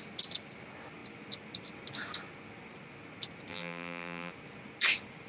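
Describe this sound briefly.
Small sharp metallic clicks from an ABUS C83N lock cylinder being worked by hand with its key, a few of them louder, as the reassembled lock is checked.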